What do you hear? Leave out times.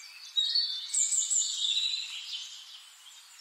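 Birdsong.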